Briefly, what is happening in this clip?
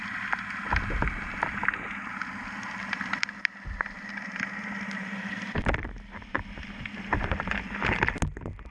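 Muffled underwater sound picked up by a GoPro in its housing: water surging and sloshing steadily.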